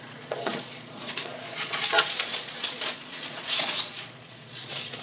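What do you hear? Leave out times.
Light handling of painting supplies on a tabletop: a plastic watercolour palette set down and a paintbrush put into a glass water cup.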